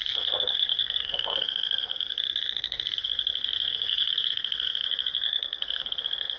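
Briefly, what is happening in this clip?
Tree frog calling.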